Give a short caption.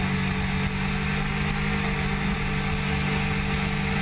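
Kawasaki Ninja sport bike engine running on the road.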